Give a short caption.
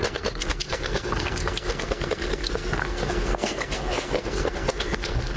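Close-miked eating of crab and shrimp: a continuous rapid stream of chewing and shell-cracking clicks, over a steady low hum.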